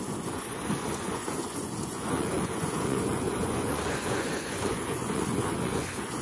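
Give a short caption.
Steady spray of a garden hose jet splattering onto a soaked cloth convertible top and its rear window, rinsing convertible top cleaner out of the fabric.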